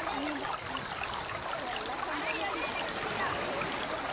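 Open-air ambience on a reservoir: a steady rushing hiss, with a high chirping that pulses two to three times a second over a thin, steady high whine.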